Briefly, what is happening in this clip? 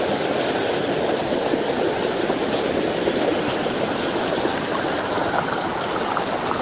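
Mountain stream running over rocks, a steady rush of water.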